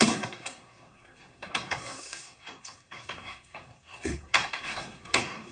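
Spoons and chopsticks clinking and scraping against ceramic bowls while eating soup, with a few sharp clinks scattered through.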